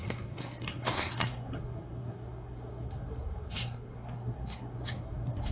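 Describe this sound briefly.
Light clicks, taps and rustles of a guitar pickup and its plastic cover being handled and fitted.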